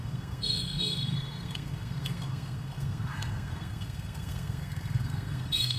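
Outdoor background: a steady low rumble, with two brief high-pitched toots, one about half a second in and one at the very end.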